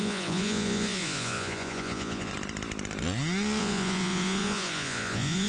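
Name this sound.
chainsaw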